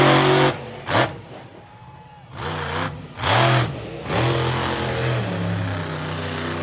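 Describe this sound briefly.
Monster truck engine revving hard: quick bursts of sharp throttle blips alternate with longer stretches of high revs that rise and fall in pitch.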